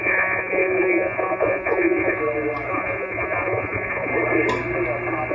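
Single-sideband CB voice traffic from distant stations on 27.385 MHz, received on an Icom IC-746 transceiver: thin, narrow-band speech with a steady low hum and a faint steady whistle under it. A sharp click sounds about four and a half seconds in.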